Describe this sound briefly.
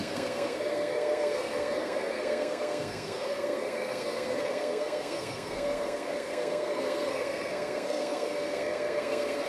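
Kirby G7 upright vacuum cleaner running steadily in place.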